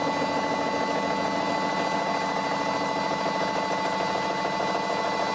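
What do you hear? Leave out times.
Vintage Karger lathe running an 80 mm six-insert face mill through a 0.3 mm facing cut.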